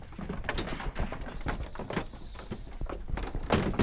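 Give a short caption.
Many sheep hooves clattering and thudding on the ridged metal ramp and deck of a livestock trailer as a flock of lambs crowds aboard, a dense, irregular run of knocks.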